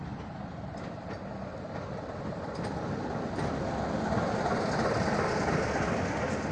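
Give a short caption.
Heritage passenger train departing.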